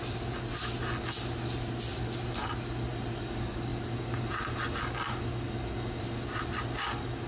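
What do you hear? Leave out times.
Water running from a kitchen tap.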